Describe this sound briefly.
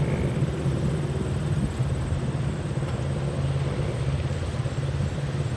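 A vehicle driving: a steady low rumble of engine and road noise.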